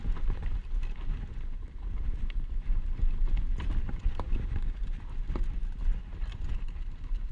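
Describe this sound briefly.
Mountain bike rattling and clattering over a rocky singletrack descent, with many quick knocks over a steady low wind rumble on the microphone.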